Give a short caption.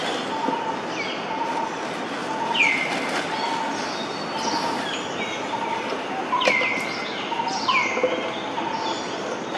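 Wild birds calling over and over, mostly short chirps that drop sharply in pitch.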